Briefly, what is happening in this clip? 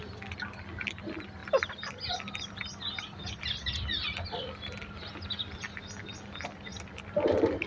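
Rose-ringed parakeets feeding on seed spread on concrete: faint, scattered pecking and seed-cracking clicks.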